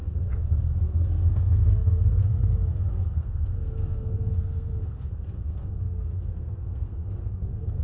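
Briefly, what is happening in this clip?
Double-decker bus engine and drivetrain heard from inside the bus.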